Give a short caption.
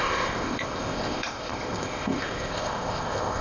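Metal spoons clinking and scraping against a glass bowl and enamel soup bowls as liquid is spooned from one to the other, in scattered short clicks.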